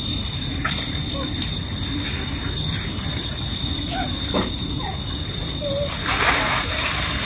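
Outdoor tropical ambience: a steady high-pitched insect drone, with a few brief faint squeaks or chirps in the middle and a short burst of rustling about six seconds in.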